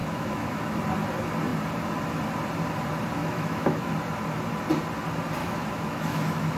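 Steady mechanical hum, with two short knocks about four and five seconds in as a baking tray is pushed into the oven onto its rack.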